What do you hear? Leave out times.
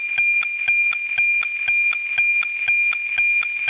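NOAA 19 weather satellite's APT image signal, demodulated by an RTL-SDR receiver.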